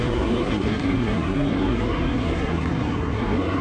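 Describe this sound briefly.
Yamaha 250 two-stroke dirt bike engine ridden hard, its pitch repeatedly rising and dropping as the throttle opens and closes through shifts and corners.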